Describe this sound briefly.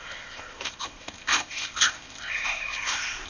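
A cat crunching dry kibble, with lots of short sharp crackles.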